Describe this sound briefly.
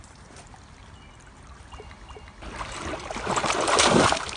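Water splashing and trickling.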